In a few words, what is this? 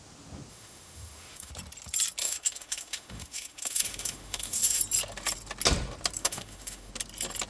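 keys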